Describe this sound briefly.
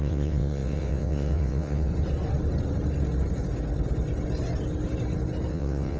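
Steady low rumble of a natural-gas city bus's engine and road noise, heard from inside the cabin while it drives through traffic.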